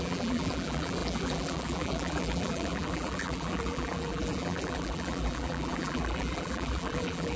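Thick red kimchi and bean-sprout stew with rice bubbling and popping steadily as it boils in a shallow pan.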